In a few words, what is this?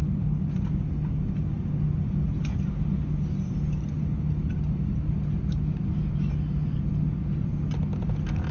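airliner cabin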